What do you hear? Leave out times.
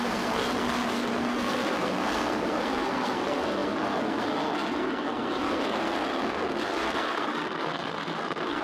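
F-35A fighter's single turbofan jet engine running loud and continuous as the jet makes a slow, nose-high pass overhead, the sound steady with slow shifts in pitch.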